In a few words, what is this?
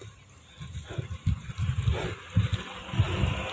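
wind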